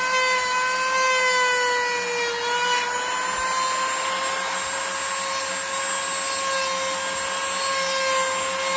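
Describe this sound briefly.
Ryobi corded rotary tool running at high speed, its bit carving into a wooden hiking stick.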